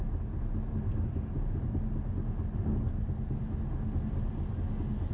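In-cabin noise of a BMW 640d coupe cruising on the motorway in Eco Pro mode: a steady low rumble of tyres and road, with the 3.0-litre twin-turbo diesel straight-six droning underneath.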